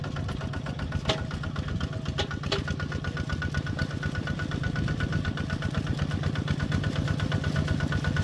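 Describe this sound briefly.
Single-cylinder diesel engine of a Kubota ZT140 walking tractor running steadily under load with a fast, even chugging beat as it pulls its cage wheels through paddy mud.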